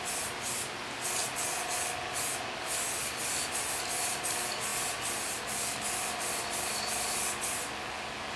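Aerosol spray-paint can hissing in a quick run of short bursts as a coat of paint is blended over an earlier coat. It stops about a second before the end.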